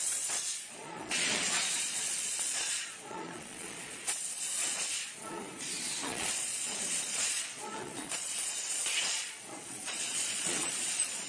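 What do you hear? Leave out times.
Golden Laser P2060A 1000 W fiber laser tube cutter cutting metal tube.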